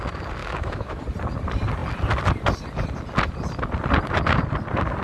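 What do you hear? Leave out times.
Wind gusting over the microphone on a moving boat, over the churn and splash of choppy water in its wake and the low run of the boat's engine.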